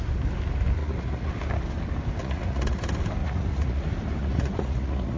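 Car driving along, heard from inside: a steady low rumble of engine and tyre noise with wind on the microphone, and a few light knocks and rattles now and then.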